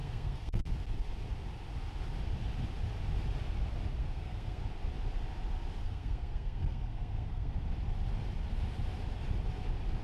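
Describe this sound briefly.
Wind buffeting the microphone over rushing water: surf and the wake of a flybridge motor yacht running past at speed.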